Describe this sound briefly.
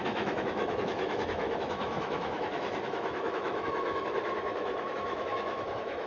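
Narrow-gauge steam locomotive Lyd working a train of carriages past: a quick steam exhaust beat over the rumble and clicking of the wheels on the rails.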